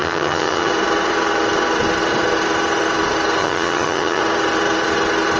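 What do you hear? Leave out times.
Film projector running: a steady mechanical whir with a constant hum made up of several fixed tones, unchanging throughout.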